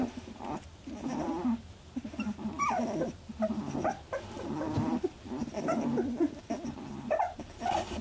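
Labradoodle puppies about 18 days old making a string of short whines and squeaks, with a falling squeal about two and a half seconds in.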